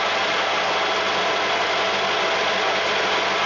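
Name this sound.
lathe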